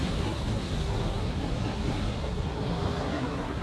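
Ocean surf breaking and washing up a sandy beach, a steady loud rush of noise, with wind rumbling on the microphone.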